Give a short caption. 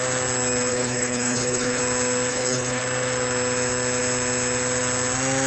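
Onboard sound of a model airplane's motor and propeller running at steady cruise throttle, with a steady whine over wind rush.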